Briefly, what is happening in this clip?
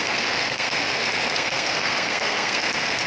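Heavy rain falling steadily on corrugated metal roofing, a dense even hiss with many sharp drop ticks scattered through it.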